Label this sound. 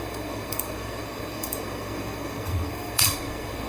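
computer mouse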